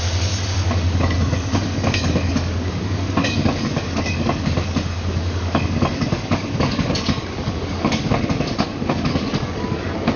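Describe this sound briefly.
ICF passenger coaches rolling past close by, their wheels clattering over the rail joints in a quick, repeating clickety-clack.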